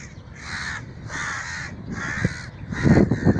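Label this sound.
crow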